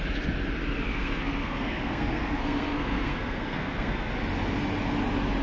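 Steady outdoor street noise: a continuous low rumble of traffic and wind on the microphone. It swells slightly about two thirds of the way through.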